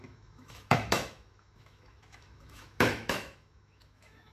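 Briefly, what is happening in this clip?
Plastic water bottle being flipped and landing on a ceramic tile floor in repeated bottle-flip attempts.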